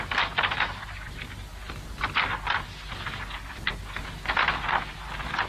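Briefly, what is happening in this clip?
Large sheets of drawing paper being handled, turned over and shuffled on a table, crackling and rustling in repeated short bursts.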